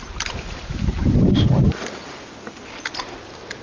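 A dull low rumble lasting about a second near the middle, handling noise on the camera microphone as it is swung round during a cast with a spinning rod, with a few faint sharp clicks before and after.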